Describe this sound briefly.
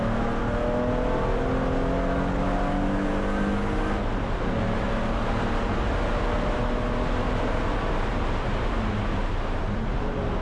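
Race car engine heard from inside its stripped, roll-caged cabin, working hard on a circuit lap.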